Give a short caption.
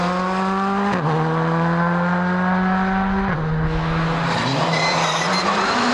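Rally cars at full throttle on a gravel stage, engines revving hard with the pitch climbing through each gear and dropping sharply at every upshift, several times over. A hiss of tyres and thrown gravel runs underneath.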